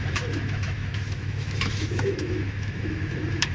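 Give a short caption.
Domestic pigeons cooing over and over, over a steady low hum, with a few faint clicks.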